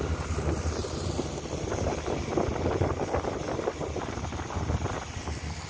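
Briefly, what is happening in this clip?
Long-tail boat engine running steadily under way, a low drone.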